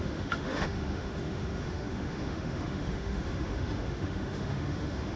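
Steady low rumble of background noise, with a single sharp knock near the end as a glass mug is set down on the table.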